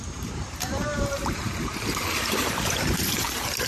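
Wind buffeting the microphone over light sloshing and splashing of shallow seawater as people wade among rocks.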